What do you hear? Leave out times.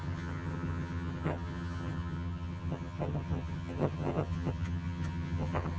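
Inside a moving car's cabin: steady low road and engine rumble, with scattered short knocks and bumps.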